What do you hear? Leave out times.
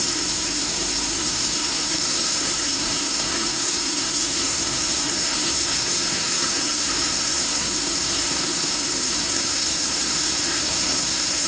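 EPS916 injector test bench running steadily, its motor-driven high-pressure pump turning at low speed and holding rail pressure, giving an even hum with a constant whine.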